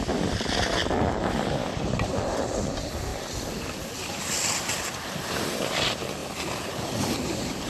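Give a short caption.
Wind rushing over the microphone and edges scraping and hissing over packed snow while riding down a groomed slope.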